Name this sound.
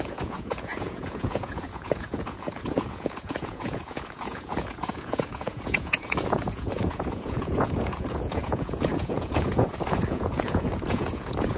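horse hooves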